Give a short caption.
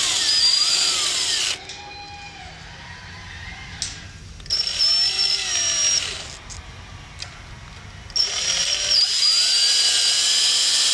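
Cordless drill-driver driving a self-drilling tech screw through an insulated clip into a frame tube, clutch set at 11: a few short runs of the motor with its whine rising and falling.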